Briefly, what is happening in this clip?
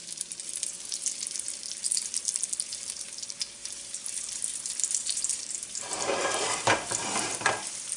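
Chicken dumplings shallow-frying in a thin layer of hot oil in a pan.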